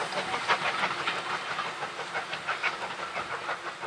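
Steam train running away down the line, a quick irregular clatter of wheels and rail noise that slowly grows fainter.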